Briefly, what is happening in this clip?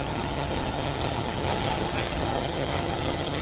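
Steady running noise inside an SMRT C151 metro train carriage travelling between stations: a constant low rumble of wheels on rail and the running gear, with faint steady tones above it.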